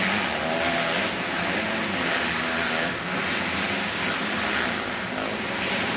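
Dirt bike engines running hard in a race, their pitch rising and falling with the throttle.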